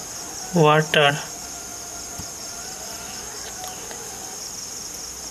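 One spoken word about half a second in, then a faint, steady high-pitched drone in the background.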